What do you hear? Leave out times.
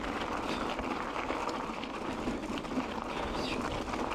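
Wind buffeting the microphone outdoors: a steady rushing noise with a low rumble that rises and falls a little but never stops.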